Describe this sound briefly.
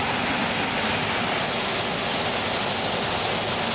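Cappellotto CapStreet road-cleaning suction unit working along the asphalt, a steady loud rushing hiss.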